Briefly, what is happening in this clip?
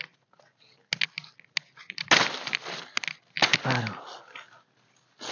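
Undergrowth being cleared by hand: leaves rustling and plant stems cracking and snapping in irregular bursts.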